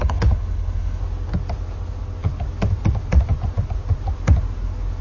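Keystrokes on a computer keyboard as a password is typed: irregular clicks, with a louder keystroke near the end as the entry is submitted. A steady low hum runs underneath.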